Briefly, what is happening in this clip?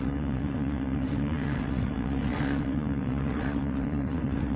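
Heavy truck's engine droning steadily as heard from inside the cab while driving on the highway.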